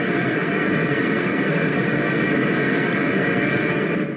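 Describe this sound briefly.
A steady, noisy drone that slowly grows louder.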